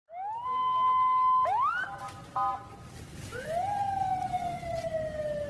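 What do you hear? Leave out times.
Ambulance siren over street noise and crowd voices. It rises and holds a tone, sweeps up and down quickly a few times.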